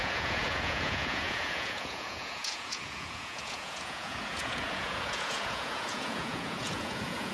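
Surf breaking and washing up a pebble beach, a steady rushing wash, with a few sharp clicks from about two and a half seconds in.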